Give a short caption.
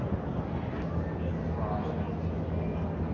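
Indistinct chatter of many people over a steady low rumble.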